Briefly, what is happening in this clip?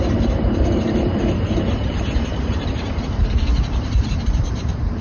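Wind rumbling and scratching on the microphone, with a few low thumps.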